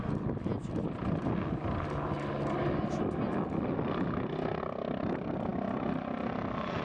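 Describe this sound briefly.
MBB Bo 105 twin-turbine helicopter flying aerobatic manoeuvres overhead.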